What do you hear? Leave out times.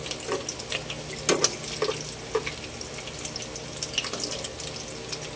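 Egg batter patties sizzling in hot cooking oil in a nonstick wok: a steady hiss full of fine crackles.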